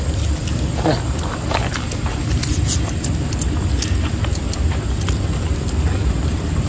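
Dry leaf litter and twigs crackling and rustling underfoot in scattered light clicks, over a steady low rumble of wind on the microphone.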